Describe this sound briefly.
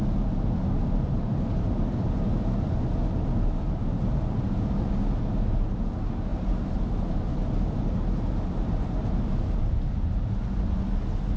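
Steady in-cabin drone of a 2023 Dodge Durango R/T, its 5.7 Hemi V8 cruising at highway speed, mixed with the hiss of tyres on a wet road.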